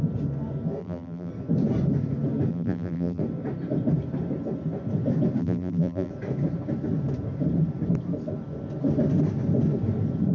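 Ride noise inside a carriage of a Lastochka (Siemens Desiro RUS) electric train under way: a steady rumble of wheels on rails, with an occasional click and a faint steady whine above it.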